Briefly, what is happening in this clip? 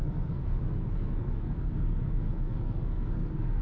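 Steady low rumble of engine, tyre and road noise inside a BMW car's cabin while it cruises at motorway speed.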